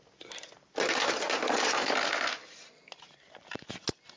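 Camera handling noise as the camera is carried and set in place: a loud rustling scrape against the microphone lasting about a second and a half, then a few sharp clicks and knocks near the end.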